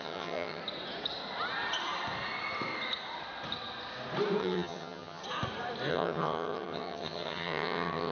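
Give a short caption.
Live game sound from a crowded gym: a basketball bouncing on the hardwood court among a steady hum of crowd and player voices, with sharp clicks and knocks scattered throughout.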